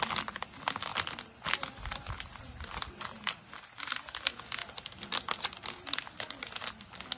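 A cat eating from a ceramic bowl: irregular small wet clicks of licking and chewing, a few a second and thicker in the second half, over a steady high-pitched hiss.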